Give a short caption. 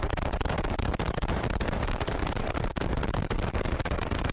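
Riding noise on a Kymco KRV 180 scooter: a steady rush of wind and road noise.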